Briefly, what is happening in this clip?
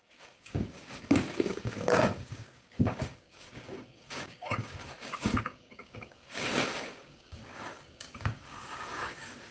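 Metal ice cream scoop scraping through frozen banana ice cream in a plastic tub and clinking against a glass bowl: irregular scrapes, clicks and knocks.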